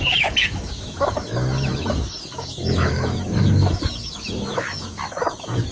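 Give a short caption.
A flock of chickens: hens clucking and a steady stream of chicks peeping.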